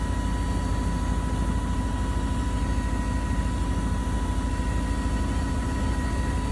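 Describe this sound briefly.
Helicopter engine and rotor running steadily in flight, heard from inside the cabin: a loud low drone with a steady high whine over it.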